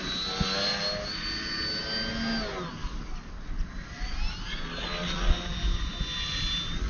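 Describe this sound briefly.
Electric RC model plane (a Fun Cub) flying overhead: its motor and propeller whine rises and falls in pitch several times as the throttle changes and the plane passes.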